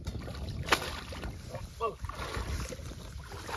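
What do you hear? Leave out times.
Water splashing and grass rustling as a hooked rohu is hauled in and carried up out of a river.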